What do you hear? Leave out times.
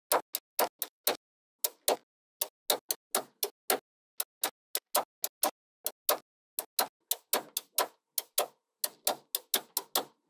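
Small magnetic balls handled and placed.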